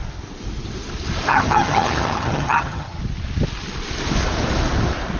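Sea surf on a pebble beach with wind buffeting the microphone as a heavy low rumble. A few short animal calls cut through about one and a half to three seconds in and again near the end.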